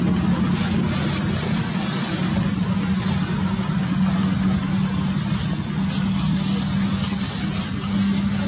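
Steady low hum of an idling engine, running evenly throughout.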